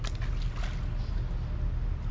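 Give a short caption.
Steady low rumble of traffic on the concrete bridge overhead, droning without a break.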